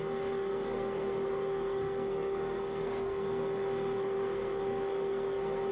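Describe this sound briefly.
Steady machine hum with one strong pitched tone over a light even noise, like a running fan or appliance.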